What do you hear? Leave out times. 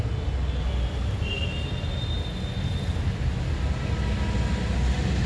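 Steady low mechanical rumble.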